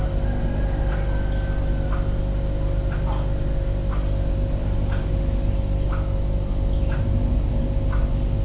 Unnamed Road, Dorchester, UK - New Barn Morning Meditation Pt1
This upload captures the morning chant read in English and then chanted in Vietnamese. (Sennheiser 8020s either side of a Jecklin Disk on a SD MixPre6)